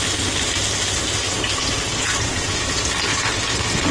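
Rui fish coated in poppy seeds and semolina frying in hot oil in a frying pan: steady sizzling dotted with scattered crackles.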